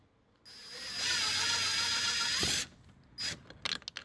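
Small power driver spinning an 8mm socket on an extension for about two seconds, backing out the bolt behind the inside door handle, then stopping abruptly. A few light clicks follow.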